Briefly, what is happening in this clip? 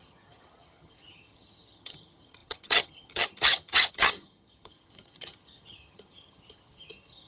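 Light metallic clicks and taps of a hand tool and a steel control lever being fitted and its nut tightened on a small engine's linkage.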